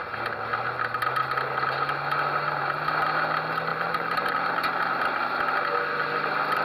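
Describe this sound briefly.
Figure-8 race car's engine running at low revs, heard from inside the car, its pitch rising and dropping in small steps, over a steady rush of wind and road noise.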